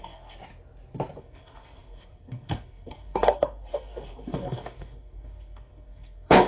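Hands handling a trading-card pack and cards on a tabletop: a run of scraping, rustling and tapping strokes, then one sharp knock near the end.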